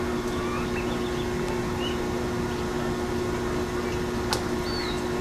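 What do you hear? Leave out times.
Steady low mechanical rumble with a constant two-note hum.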